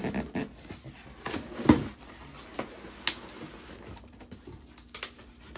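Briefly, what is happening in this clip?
Cardboard shipping carton being opened by hand: flaps pulled back and pressed flat with rustling and scraping, broken by several sharp thuds and knocks.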